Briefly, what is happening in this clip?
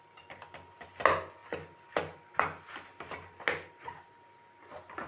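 Spatula knocking and scraping against a nonstick pan as boiled potatoes are stirred and mashed with salt.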